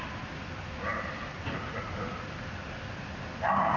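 Actors' voices on a theatre stage, distant and indistinct as picked up from the audience, in short broken phrases. A louder, short vocal burst comes near the end.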